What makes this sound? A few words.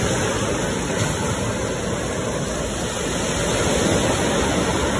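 ocean waves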